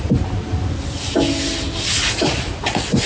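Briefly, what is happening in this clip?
Pages of a paperback book riffled under the thumb.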